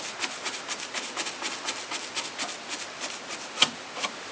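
Large round paintbrush dabbing paint onto a fascia board with punching strokes: a run of soft, scratchy taps, about four or five a second, with one sharper tap near the end.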